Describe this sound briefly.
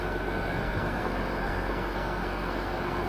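DB class 218 diesel-hydraulic locomotive's V12 diesel engine running steadily, with a thin high whine over it.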